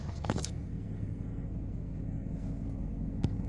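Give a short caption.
Nissan NV350 Urvan's engine being started with the key.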